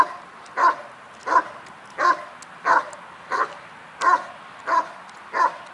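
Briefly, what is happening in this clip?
Rottweiler barking steadily at a protection helper, the hold-and-bark (guard and bark) of IPO protection work.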